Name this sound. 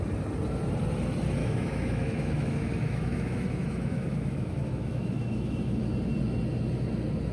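engine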